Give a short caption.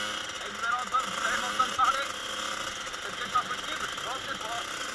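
1986 Kawasaki KX125 two-stroke single-cylinder motocross engine being ridden. It revs up again and again, its pitch climbing and breaking off at each gear change.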